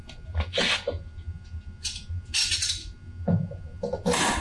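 Handling noises as a wooden stage platform is clamped to a worktable: a few short scrapes and clicks of wood and clamp hardware, the loudest near the end.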